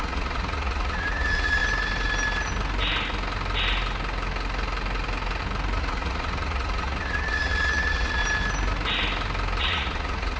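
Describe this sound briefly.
Simulated diesel truck engine sound of an RC model truck.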